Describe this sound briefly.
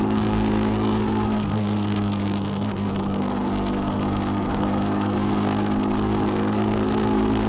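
Motorcycle engine running close by and loud.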